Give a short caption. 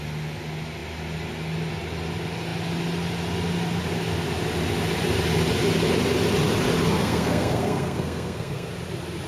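Bombardier Talent diesel multiple unit running toward the listener and passing close beneath.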